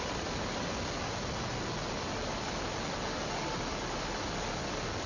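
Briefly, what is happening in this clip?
SpaceX Raptor rocket engine test-firing at steady thrust: a loud, unbroken rush of exhaust noise with a heavy low rumble, holding constant throughout.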